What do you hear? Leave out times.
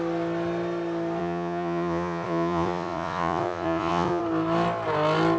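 A car's engine held at high revs during a burnout, its rear tyre spinning and squealing on the tarmac.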